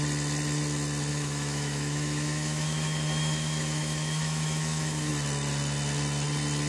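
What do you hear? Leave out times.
Two-stroke chainsaw running flat out in a chainsaw mill, ripping lengthwise through a large log; the engine note sags slightly under the load of the cut and recovers, several times over.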